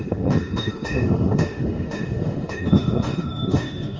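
Metal ritual bells rung rapidly for an aarti, struck about four times a second, their high ringing tones held on between strikes.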